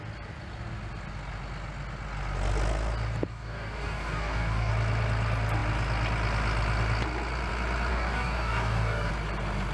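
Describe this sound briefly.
Case IH 1455 XL tractor's six-cylinder diesel running steadily under heavy load while ploughing, with the rattle and knocks of the reversible plough and packer in the soil.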